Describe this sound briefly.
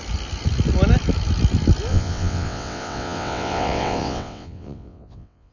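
Riding noise on a wet road.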